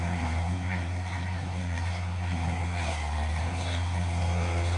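Wheeled excavator's diesel engine running steadily as it digs and lifts a bucket of dirt.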